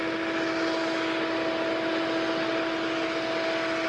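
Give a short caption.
Diesel freight locomotives working hard upgrade at heavy throttle, a steady engine drone with a constant whine on top as the train comes closer.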